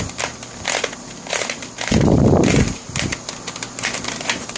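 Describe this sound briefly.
Plastic skewb-type twisty puzzle (a Wolf Tooth Cube) being turned by hand, its pieces giving quick clicks and clacks as the layers rotate.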